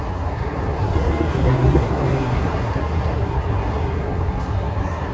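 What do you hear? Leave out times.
Mack Granite rear-loading garbage truck's engine running steadily, with a few sharp knocks and clanks.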